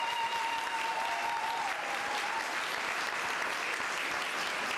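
Audience applauding steadily after a dance performance, with one long high-pitched call from someone in the crowd that trails off about two seconds in.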